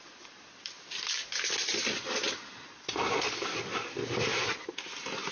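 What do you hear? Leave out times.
Plastic packaging rustling and crinkling while items are handled.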